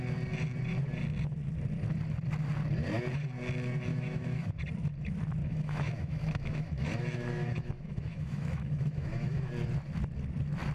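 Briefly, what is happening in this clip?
Racing stand-up jet ski engine running hard under full load, heard from a camera mounted on the craft, its pitch climbing again and again as the rider powers out of turns, over a constant rush of water and wind.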